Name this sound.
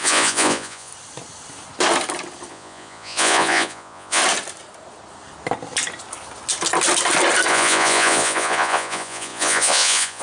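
breaking plastic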